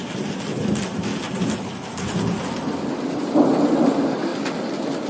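Steady rain with rolling thunder rumbling underneath, a louder rumble swelling about three and a half seconds in.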